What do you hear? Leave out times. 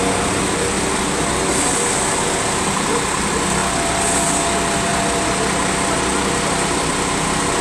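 London Midland diesel multiple unit standing at the platform, its underfloor diesel engine idling steadily.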